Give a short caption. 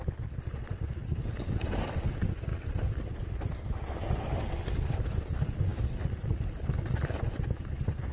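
Wind buffeting a chest-mounted GoPro's microphone while a 2015 Cannondale Jekyll 4 mountain bike rolls down a rocky dirt trail, its tyres crunching over gravel and the bike rattling. The noise is steady and heavy, with a constant crackle of small knocks.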